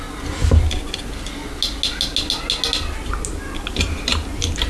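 Light plastic clicks and taps from the Logitech G703 gaming mouse's scroll wheel being handled and fitted against the opened mouse body. In the middle comes a quick run of about ten small clicks, with a couple of dull bumps early on and a few more clicks near the end.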